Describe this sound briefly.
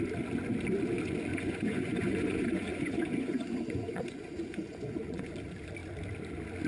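Underwater recording of a scuba dive: a gurgling, rumbling wash of water and diver's bubbles that swells and eases, with faint scattered clicks.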